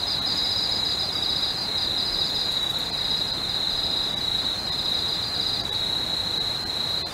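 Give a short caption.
Insects trilling without pause: a high, fast-pulsing chirr on two close, steady pitches over a faint background hiss.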